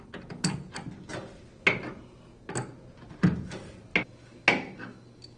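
Adjustable wrench clicking and knocking against a dryer's threaded leveling leg and steel cabinet base as the leg is turned into its hole: about ten sharp clicks at uneven intervals.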